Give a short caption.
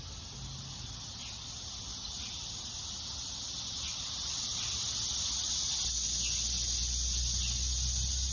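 Outdoor ambience among trees.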